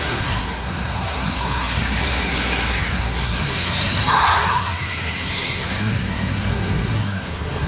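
Car road noise heard from inside the cabin, with a distant emergency-vehicle siren wailing faintly, rising and falling, and a brief pulsing tone about four seconds in.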